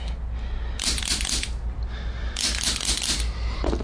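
Handheld chiropractic adjusting instrument worked on the midfoot bones: two crackly, rattling bursts, each about half a second long, the second about a second and a half after the first.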